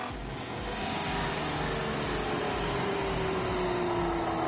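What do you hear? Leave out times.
Ford Mustang's engine making a dyno pull on a chassis dynamometer.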